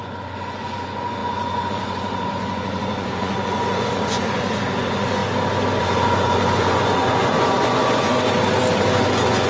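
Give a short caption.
Diesel locomotive WAMX 3532 approaching with a long freight train, its engine a steady low drone that grows steadily louder as it nears and rolls onto the bridge.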